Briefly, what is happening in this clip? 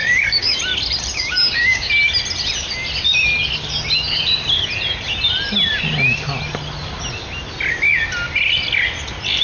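Songbirds singing in a busy chorus of many short, varied chirps and warbles.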